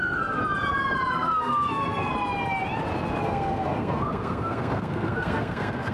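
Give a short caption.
Police car sirens wailing.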